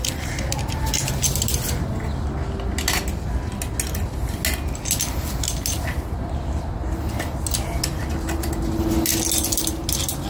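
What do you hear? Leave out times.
Sharp metallic clicks and clinks of needle-nose pliers and a small steel coil spring being hooked onto drum brake shoes, scattered irregularly.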